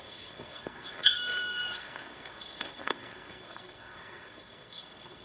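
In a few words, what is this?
woodpecker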